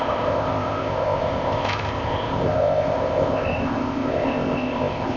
Soundscapes > Urban
Loud India (Gita Bhavan Ashram)
Sound recorded in India where I explore the loudness produced by human activity, machines and environments in relation with society, religion and traditional culture.
bells, Hindu, Hinduism, Temple, Yoga